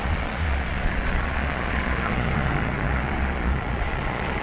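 Steady low engine rumble and road noise heard from inside the cab of a vehicle on the move.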